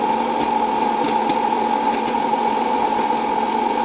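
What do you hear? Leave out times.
Hot-air electric popcorn popper running: its fan motor gives a loud, steady whine, with scattered sharp pops of kernels bursting.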